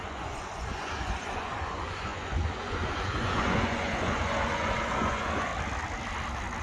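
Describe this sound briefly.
Steady rushing of wind over the microphone and tyre noise while riding an e-bike on a paved path, with a deep rumble underneath.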